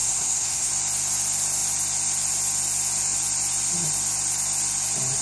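Air pump of a WEP 968DB+ hot air rework station with fume extractor running steadily: a constant hum with an even hiss of moving air. The pump is drawing flux smoke through the extractor again now that the clog has been cleared.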